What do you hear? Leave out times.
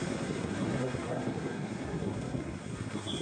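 Small motor vehicle's engine running steadily under way, with road and wind noise from riding aboard it.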